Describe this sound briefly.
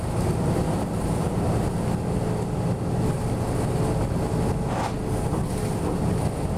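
Inside a 1999 Hino Blue Ribbon city bus under way: the diesel engine running with road noise.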